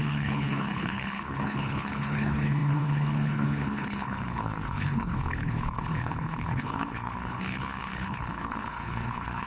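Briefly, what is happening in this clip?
Engine of a radio-controlled model Piper running, heard from on board. Its pitch rises and falls as the throttle is worked through low flight and the run across the grass, with wind rushing over the microphone.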